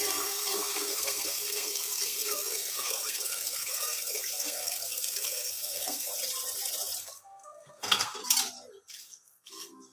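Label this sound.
water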